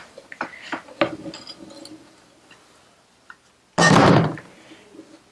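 Large adjustable spanner working the spindle nut on a motorcycle rear wheel: a few light metallic clicks and scrapes, then one loud thunk about four seconds in.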